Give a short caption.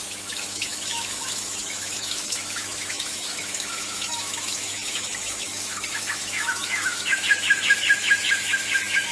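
Steady trickle and drip of a small pond waterfall running over rocks, with scattered bird calls.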